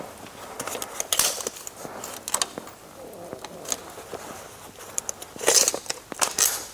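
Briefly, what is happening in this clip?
Hand tools working bolts on a snowmobile's rear suspension: scattered metal clinks and rattles from a socket ratchet and wrench.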